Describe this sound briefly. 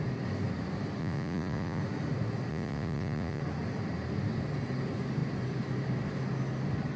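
Steady in-cabin car noise while driving on a snow-covered road: a low engine hum with tyre noise, unchanging throughout.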